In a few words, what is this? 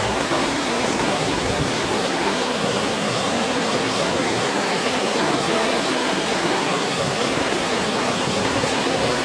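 spillway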